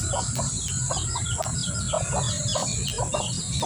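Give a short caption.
White Ayam Ketawa (laughing chicken) rooster crowing its laughing crow.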